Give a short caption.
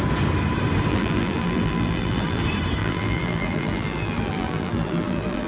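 R142-series subway train (4 train) pulling into an elevated station.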